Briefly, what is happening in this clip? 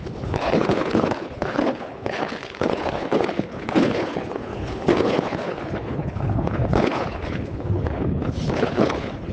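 Aerial fireworks going off continuously: a dense run of bangs and crackling.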